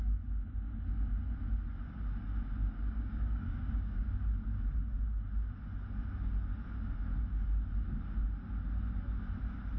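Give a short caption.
Steady wind buffeting the microphone of a camera mounted on a moving car, over a deep rumble of the car running along a gravel track.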